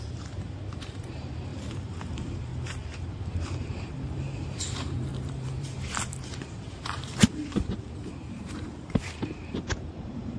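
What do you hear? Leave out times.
Outdoor ambience picked up by a phone's microphone: a steady low rumble with scattered faint clicks and knocks.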